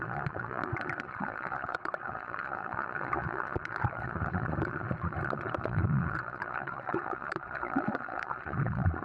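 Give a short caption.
Underwater noise picked up by a camera in its housing.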